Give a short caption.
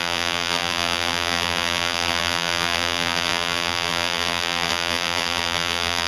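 Heavy rain pouring down onto a paved street and the surfaces around it: a dense, steady hiss of falling drops.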